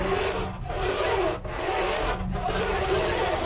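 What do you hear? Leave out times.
Remote-control toy articulated bus's small electric motor and plastic gears whirring, with its wheels on a tiled floor.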